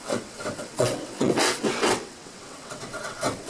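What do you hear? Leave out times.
Hand-pushed carving chisel paring very hard keyaki (zelkova) wood in short, irregular scraping strokes with pauses between, during the finishing cuts of a carved scroll.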